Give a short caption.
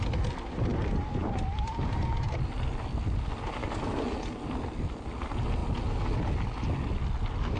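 E-mountain bike rolling fast down a loose gravel track: tyres crunching over stones, the bike rattling, and wind buffeting the camera microphone.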